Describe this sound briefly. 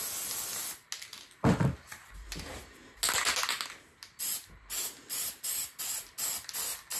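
Aerosol spray paint can hissing: runs of rapid short bursts.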